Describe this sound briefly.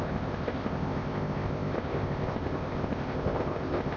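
Steady wind rush buffeting the microphone of a camera mounted outside a moving vehicle, mixed with tyre and road noise at cruising speed.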